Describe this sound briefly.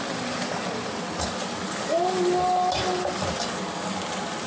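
Young leafy greens stir-frying in oil in a nonstick wok: a steady sizzle, with a silicone spatula scraping and tossing the greens and tapping the pan a couple of times.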